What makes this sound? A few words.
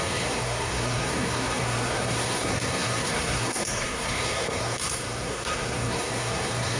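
blender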